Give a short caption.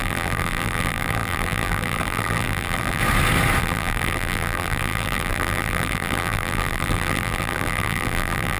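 Loud, steady run of a 1981 Cigarette 27 Squadron powerboat at speed, its 540 cubic-inch big-block V8 driving through a Konrad sterndrive. Bow spray is rushing along the hull close to the camera.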